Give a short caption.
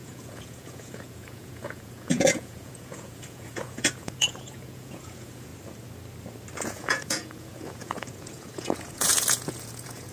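Scattered clinks and knocks of dishes and tea things being handled and set down.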